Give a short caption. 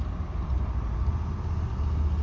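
Steady low rumble of an idling vehicle engine.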